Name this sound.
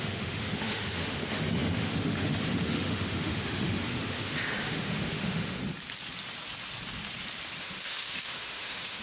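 rainstorm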